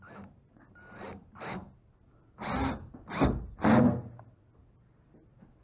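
Cordless drill driving a screw through a plywood side deck into the hull, in six short bursts, the last three longer and louder.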